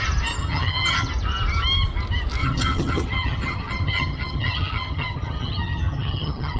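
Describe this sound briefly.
Greylag geese honking.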